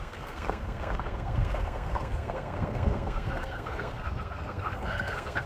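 A vehicle driving over a rough gravel and dirt road: steady tyre and road noise with small stones ticking, and wind rushing over the microphone.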